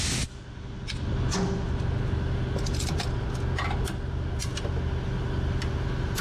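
Compressed air blasting out of an air comb wand as it blows debris from a tractor's A/C condenser and coolers, cutting off suddenly under half a second in. A steady low hum follows, with scattered light clicks and taps, until the air blast starts again just before the end.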